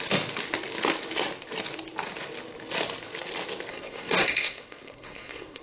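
Plastic-wrapped paper parcel packaging crinkling and rustling as it is unwrapped by hand, in irregular crackles, with a louder crackle about four seconds in.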